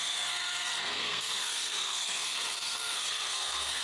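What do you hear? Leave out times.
Angle grinder grinding the steel frame rail of a 1936 Ford, its motor whine dipping and recovering as the disc bites into the metal.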